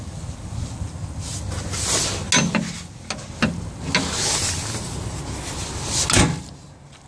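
A few light knocks and rattles from the excavator's side access door, then one loud bang about six seconds in as the door is shut.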